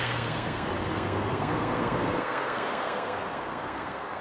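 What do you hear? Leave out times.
Road traffic on a city street. One vehicle passes close.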